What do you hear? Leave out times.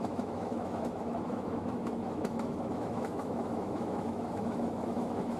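Narrow-gauge passenger train running along the track: a steady, loud rumble of the coach and wheels on the rails, with occasional faint clicks as the wheels pass over rail joints.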